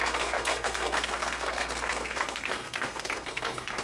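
Audience applauding, many hands clapping at once, the clapping thinning and growing quieter toward the end.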